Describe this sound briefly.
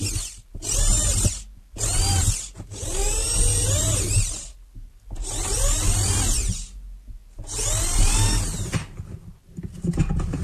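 Corded electric drill boring into a wooden board in about six short runs, the motor's pitch rising and falling as the trigger is squeezed and eased off.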